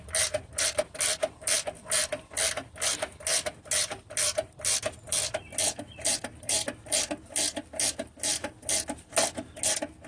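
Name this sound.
ratchet wrench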